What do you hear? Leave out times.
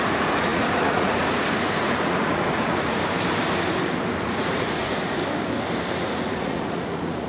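Paris Métro train running through an underground station: a loud, steady rumble from the carriages and wheels, echoing under the vault.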